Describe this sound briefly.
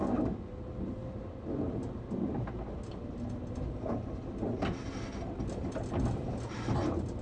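Inside the car of a JR 113 series electric train, pulling away from a station: after a steady idle with a couple of sharp knocks.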